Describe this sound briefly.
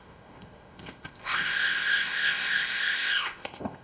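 Cordless electric screwdriver running a small screw into a fan's motor housing.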